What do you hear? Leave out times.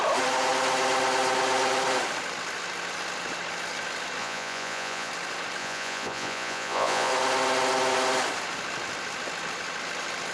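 Kubota ER587 combine harvester's diesel engine running steadily while it unloads grain through its auger into a truck.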